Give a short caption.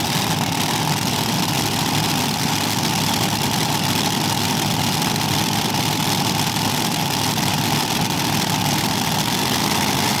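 The Kentuckian multi-engine modified pulling tractor's supercharged engines running at idle, a steady, dense engine sound that barely changes in pitch.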